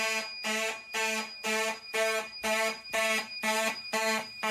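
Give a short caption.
A Simplex pull station clicks as it is pulled.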